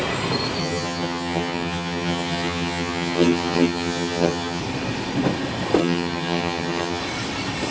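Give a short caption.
Train running through a station, with rumbling and irregular wheel clacks over rail joints and points.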